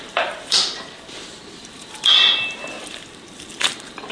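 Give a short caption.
A series of about ten separate sharp knocks and clanks, each with a brief ringing decay.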